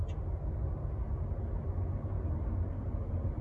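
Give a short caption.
Steady low rumble of a parked semi truck idling, heard inside the cab.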